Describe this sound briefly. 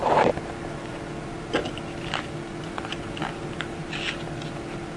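Scattered light clicks and taps of wooden chopsticks against a ceramic dish, with the crinkle of a foil pouch of wet cat food being handled as the food is served out.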